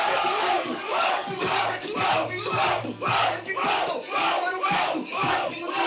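Crowd of spectators shouting and cheering a punchline in a freestyle rap battle. After about a second it settles into a rhythmic chant of about two shouts a second.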